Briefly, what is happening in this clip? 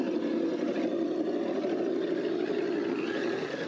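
Simulated engine rumble from the ESS-Dual sound module on a Traxxas TRX-4 Bronco RC crawler, played through its speakers. The pitch rises and falls as the throttle changes while the truck crawls.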